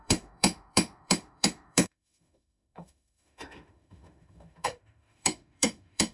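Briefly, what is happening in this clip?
Scattered clicks and taps of metal tools.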